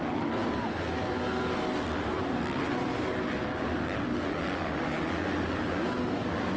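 Several supercross dirt bike engines revving up and down as a pack of bikes races around the track, with many overlapping engine notes rising and falling.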